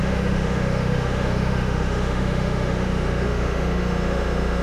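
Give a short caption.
Honda CRF300 Rally's single-cylinder four-stroke engine running at low, steady revs as the motorcycle rides slowly along.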